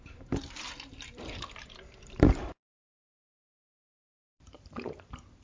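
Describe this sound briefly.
Juice poured into a plastic cup, ending in a sharp knock.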